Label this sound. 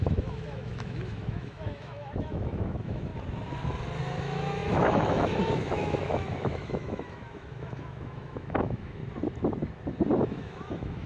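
motorcycle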